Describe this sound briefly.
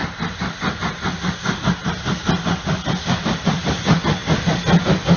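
Steam locomotive, LSWR T9 class No. 30120, working a train past at close range: a steady rhythm of exhaust chuffs over steam hissing from around its cylinders, growing louder as it draws level.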